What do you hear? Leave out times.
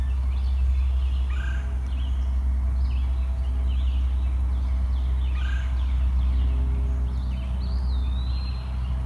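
Several wild birds calling and singing: many short chirps and whistled notes, some swooping up and down, over a steady low rumble.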